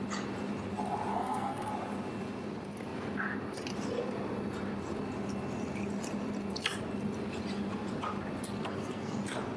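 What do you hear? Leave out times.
A chef's knife knocks and clicks against a whole sea bass and a plastic cutting board as the fish is cut open and cleaned, over a steady kitchen hum.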